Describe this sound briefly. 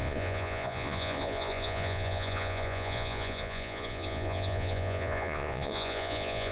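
A boat's engine heard through an underwater camera: a steady low drone with water noise over the microphone.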